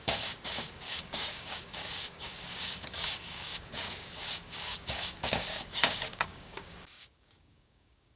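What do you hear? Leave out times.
Silicone spatula stirring and mashing a damp ground black sesame filling against a stainless steel bowl.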